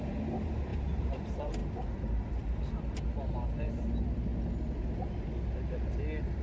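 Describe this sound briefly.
Car driving slowly in city traffic, heard from inside the cabin: steady low engine and road rumble, with voices mixed in.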